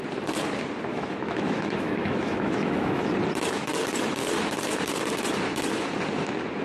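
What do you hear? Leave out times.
Aerial fireworks display.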